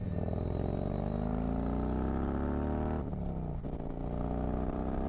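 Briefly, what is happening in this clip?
Harley-Davidson Road Glide's V-twin engine accelerating through the gears.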